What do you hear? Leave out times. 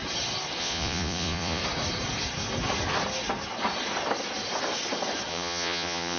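Andrew Barclay industrial tank steam locomotive running along the line, heard from its footplate: steady steam hiss and running noise, with the wheels clicking over the track.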